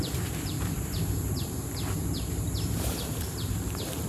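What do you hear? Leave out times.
Outdoor ambience of calling animals.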